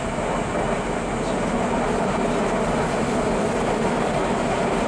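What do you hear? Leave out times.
Nagoya Municipal Subway 5050-series train with GTO-VVVF inverter control running under way: a steady rumble of wheels on rail, with a steady whine from the traction equipment.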